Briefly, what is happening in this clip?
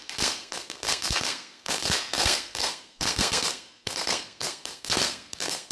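Ground-fired crackling firework cake going off.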